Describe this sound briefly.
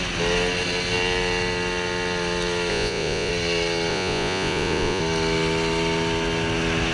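Speedway motorcycle engine running hard through laps of a dirt track, with a steady rushing noise underneath.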